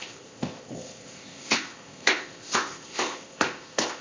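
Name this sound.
knocking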